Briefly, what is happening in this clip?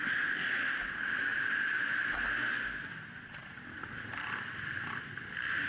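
Kawasaki motocross bike's engine running, heard muffled through a helmet-mounted camera together with wind noise.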